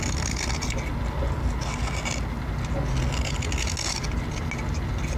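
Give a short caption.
Pocket-knife blade scraping the inside of a briar pipe bowl in short, irregular strokes, loosening the black carbon left after soaking.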